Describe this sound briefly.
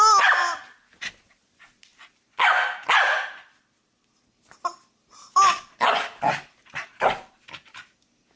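A corgi barking excitedly in a string of short, sharp barks with pauses between, mixed with a few pitched squeaks of a rubber chicken toy.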